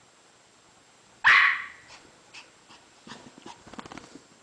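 A Maltese puppy gives one sharp bark about a second in, followed by faint scattered rustling and clicking as she moves about under a blanket.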